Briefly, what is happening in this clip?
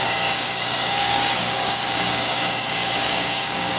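Table saw running and ripping a long wooden board lengthwise along the fence.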